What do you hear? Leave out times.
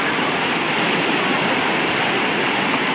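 Ocean surf breaking and washing in the shallows, a steady rush of water.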